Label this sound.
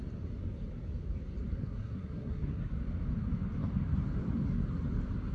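rumble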